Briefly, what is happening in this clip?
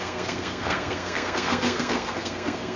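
A 55-gallon barrel sugar-syrup mixer running, with a steady low motor hum and water churning in the barrel, while granulated sugar is poured in from a plastic 5-gallon bucket. Scattered knocks sound through it.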